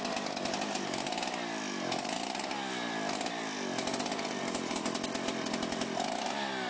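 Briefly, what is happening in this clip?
Soviet Druzhba two-stroke chainsaw running, its throttle blipped again and again so the engine speed rises and falls. The owner says it runs a bit rich.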